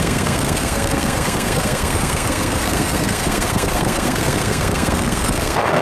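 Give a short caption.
Helicopter engine and rotor noise heard from aboard the aircraft: a steady rushing drone with a faint high whine.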